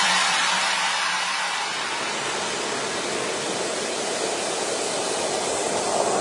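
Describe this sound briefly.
Ocean surf.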